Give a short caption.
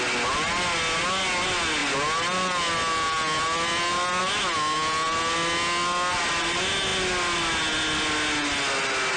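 Racing motorcycle engine picked up by an onboard camera, running loud at high revs, its pitch climbing and falling again and again as it accelerates out of corners and slows into them.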